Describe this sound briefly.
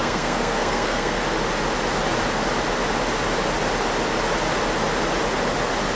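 A ship's wake churning behind the stern: a steady, even rush of water with a low hum underneath.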